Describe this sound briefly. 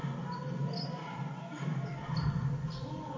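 Basketball bouncing on a hardwood gym floor and sneakers squeaking as players run a pickup game, with players' voices in the hall. A few sharp bounces stand out.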